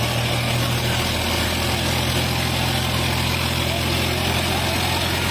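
Heavy tractor diesel engine running steadily at a constant pitch, over a loud, constant noisy background.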